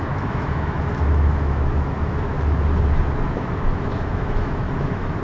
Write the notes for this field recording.
Sitting on the preserve hill, nearby a sports practice, windy, dead cat used. The microphone is the ZoomH1.